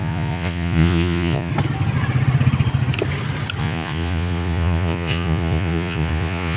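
A large knife scraping and chipping at the shell of a husked coconut, giving sharp clicks now and then, over a steady low hum that drops in pitch about three and a half seconds in.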